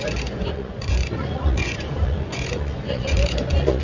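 Crank handle of a coin-operated gachapon capsule-toy machine being turned by hand, its ratchet mechanism clicking in a series as the knob rotates to release a capsule.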